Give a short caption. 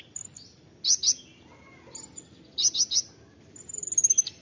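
Male kolibri ninja (Van Hasselt's sunbird) singing.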